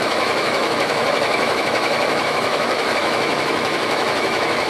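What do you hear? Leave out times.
Bridgeport milling machine cutting steel with a half-inch end mill at fifty-thousandths depth of cut: a steady cutting noise over the spindle's hum as the slowed power feed pulls the table through the cut, still with enough torque to make it.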